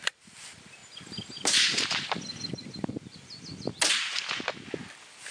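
A single shot from a 7.62x39mm Zastava M85 Mini Mauser bolt-action rifle about three and a half seconds in, the loudest sound, a reload set off by a salvaged large rifle primer that has fired. The bolt clicks as it is worked at the start and again just before the end.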